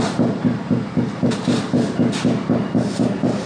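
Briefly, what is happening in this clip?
A large floor tile being tapped down into fresh tile adhesive to bed it.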